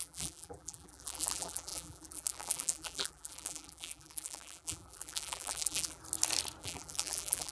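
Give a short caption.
Red slime packed with clear beads being squeezed and kneaded by hand, making dense crunching and crackling with many sharp little pops.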